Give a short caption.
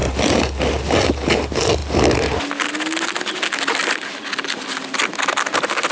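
A bread knife sawing through the crunchy crust of a freshly baked durum-wheat sourdough loaf, the crust crackling in rapid sharp crunches. The cutting comes in two spells.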